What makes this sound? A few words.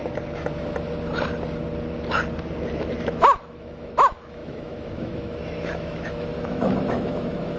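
dog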